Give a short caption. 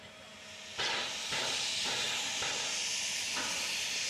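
WAGR W-class narrow-gauge steam locomotive blowing off steam.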